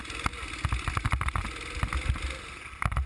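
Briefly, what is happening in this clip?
Go-kart engine running at racing speed, its revs rising and falling through the corners, picked up close by a camera mounted on the kart. Irregular low buffeting from wind and jolts on the microphone runs under it.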